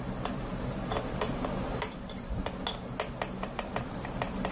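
A metal spoon stirring ground sulfur and olive oil into a paste in a small glass bowl, clicking and ticking against the glass irregularly, two or three times a second.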